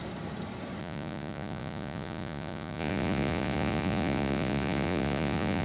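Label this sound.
fire engine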